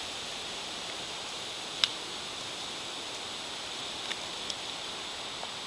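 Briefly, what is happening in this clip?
Steady hiss of tropical-storm rain and wind through the trees, with a few sharp ticks.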